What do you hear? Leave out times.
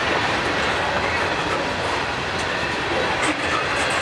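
Freight train cars rolling past at speed: a steady noise of steel wheels running on the rails, with a few sharp knocks from the wheels and couplers.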